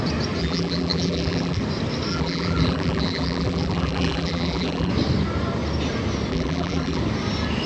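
Many small birds chirping in short, high calls over a steady low rumble of outdoor noise.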